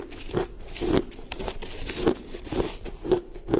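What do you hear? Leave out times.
Crushed ice being chewed close to the microphone.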